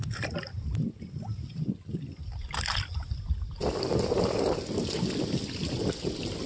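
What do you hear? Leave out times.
Water sloshing around a person wading waist-deep, with a few small splashes and handling sounds.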